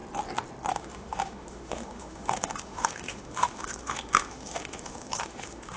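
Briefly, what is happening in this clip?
Close-miked chewing of crunchy fried, sugared dried chili pepper chips (gochu-twigak): a steady run of crisp crunches and munching.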